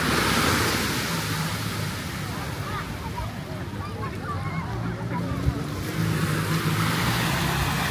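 Small surf washing up onto a sandy beach, swelling about half a second in and again near the end, over a low steady hum.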